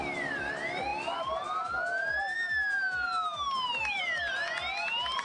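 Wailing siren of a race escort vehicle, its pitch rising and falling slowly, about once every four seconds.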